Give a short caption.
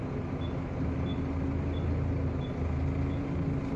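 Volvo B7TL double-decker bus heard from the upper deck, its drivetrain running with a steady drone and whine.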